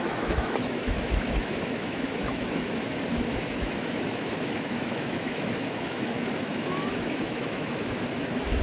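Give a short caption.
Shallow rocky stream running, a steady rush of water.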